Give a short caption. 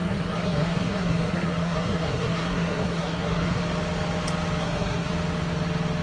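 Steady low machinery drone.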